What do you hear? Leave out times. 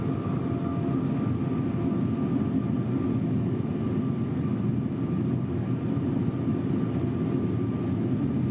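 SNCF BB7200 electric locomotive pulling its coaches out of an underground station: a steady electric whine over the rumble of the coaches' wheels on the rails.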